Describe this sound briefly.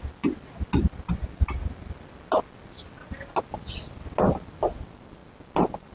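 Stylus tapping and scraping on the glass of an interactive smartboard screen while writing and picking a pen colour: faint, irregular clicks.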